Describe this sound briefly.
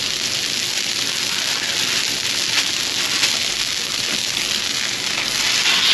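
Ground beef sizzling on a hot flat-top griddle.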